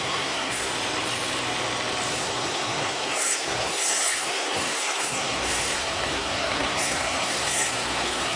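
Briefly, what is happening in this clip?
Silk cocoon cutting machine running: a steady electric hum under the rasp of a small spinning circular blade slicing open silk cocoons, with light scattered ticks.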